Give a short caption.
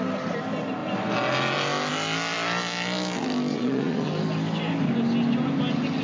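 Race car engines running hard as cars pass one after another on the circuit. The engine pitch steps up and down with gear changes and rises as the cars accelerate by.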